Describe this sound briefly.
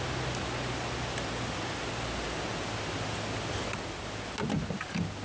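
Steady hiss with a faint low engine hum in the background.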